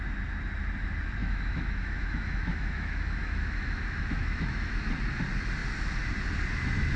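Paxman VP185 V12 diesel engine of a Class 43 HST power car working hard as the train pulls away from a standstill, a steady deep rumble with a hissing edge that grows louder near the end.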